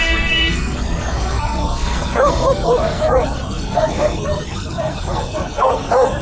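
A dog's short, high yelps: a quick run of them about two seconds in, then two louder ones about five and a half seconds in.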